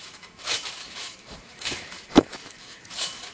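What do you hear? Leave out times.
Handling noise of a phone being held and covered, its microphone rubbed: irregular clicks, knocks and scraping rustles, with a few sharper knocks standing out.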